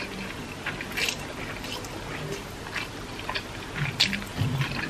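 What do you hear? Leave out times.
Mouth sounds of someone eating yakisoba stir-fried noodles: slurping strands in and chewing, with many short wet smacks and clicks.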